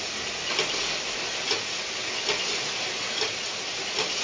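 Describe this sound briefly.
Sock-knitting machines running.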